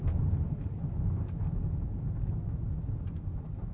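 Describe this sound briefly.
Low rumble of road and drivetrain noise heard from inside the cabin of a 2011 Lincoln MKX on the move.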